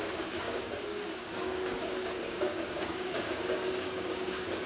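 Pit bull growling in long, unbroken stretches while it hangs by its jaws from a spring-pole tug toy.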